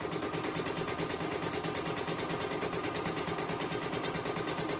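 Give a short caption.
CNY E900 portable computerised embroidery machine stitching a design, its needle mechanism making a rapid, even rattle of stitches over a steady motor hum.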